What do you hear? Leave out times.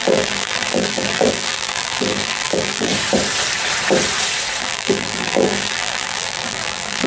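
Small chicken pieces sizzling in hot oil in a pot while a plastic slotted spatula stirs them, with frequent scrapes and knocks of the spatula against the pot.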